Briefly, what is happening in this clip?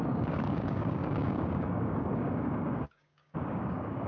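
Demolition explosions at Fawley Power Station's generator hall, heard from about a kilometre and a half away.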